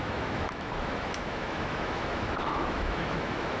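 Steady outdoor background hiss on a forest trail, with two short sharp clicks about a second in and again about half a second later.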